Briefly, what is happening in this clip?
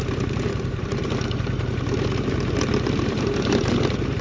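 Indian touring motorcycle's V-twin engine running steadily at low speed on a dirt road, with clatter from the rough unpaved surface.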